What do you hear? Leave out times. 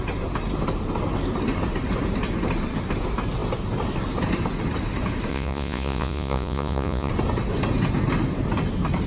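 Freight train's boxcars and covered hoppers rolling past.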